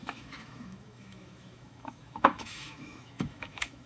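Clear acrylic stamp block knocking on a stamp pad and the desk while a stamp is inked: a few light clicks and taps, the sharpest about halfway through, with a brief rustle of paper and several quicker taps near the end.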